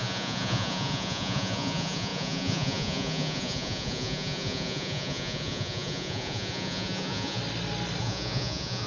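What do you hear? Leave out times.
Tractor diesel engine running steadily under load while it pulls a rotary tiller through a rice paddy.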